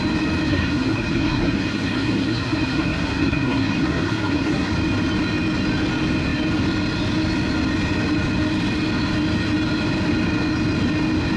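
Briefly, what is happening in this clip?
Loaded coal train of hopper wagons rolling past at steady speed: a constant rumble of the wagons with a steady engine hum.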